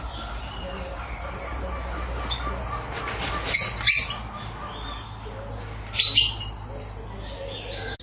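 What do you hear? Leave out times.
Parrot giving short, loud, shrill calls.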